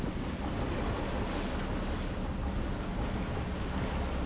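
Wind buffeting the microphone over the steady noise of a moving boat: engine and water rushing past the hull.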